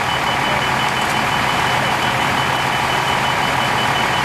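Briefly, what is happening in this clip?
Fire truck diesel engine running steadily.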